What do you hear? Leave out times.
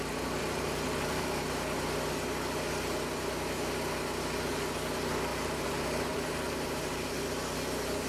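Harbor Freight Predator 212cc single-cylinder engine running steadily, driving the Emglo air compressor pump. The tank is not building pressure because air is leaking at a valve.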